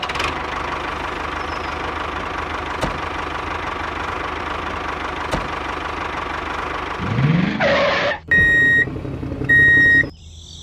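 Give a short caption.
Tractor engine running steadily.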